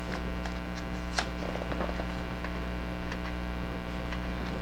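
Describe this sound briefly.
Steady low electrical mains hum, with faint scattered ticks and soft plastic rustles as trading cards are slid into the pockets of a plastic binder page.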